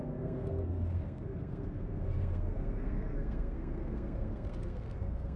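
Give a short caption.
City street traffic.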